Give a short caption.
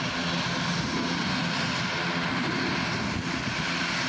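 ATR 72-600's twin turboprop engines with six-bladed propellers at low taxi power, a steady propeller drone. Its pitch briefly rises and falls a couple of times, and it grows slowly louder as the aircraft taxis closer.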